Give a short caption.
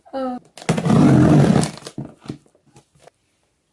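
Packing tape ripped off a cardboard shipping box and the flaps pulled open.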